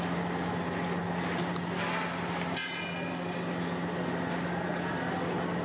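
Battered fish pieces frying in a kadai of hot oil, the oil hissing steadily over a constant low mechanical hum. A single sharp knock about three seconds in.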